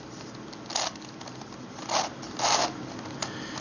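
Plastic layers of a Crazy Radiolarian twisty puzzle being turned by hand: three short scraping turns, the last two close together, then a fainter one near the end.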